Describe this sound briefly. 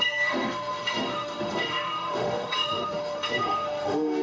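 Steam locomotive pulling out: a steady high hiss and ringing.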